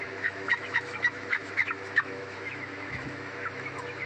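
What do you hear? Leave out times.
A flock of young broiler chickens, about 20 days old, peeping in short high calls.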